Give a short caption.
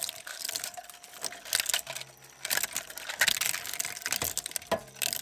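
Twin-shaft shredder's cutter discs chewing up a plastic toy buggy.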